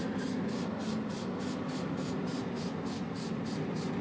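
A rhythmic hissing, about three pulses a second, over a steady low mechanical hum.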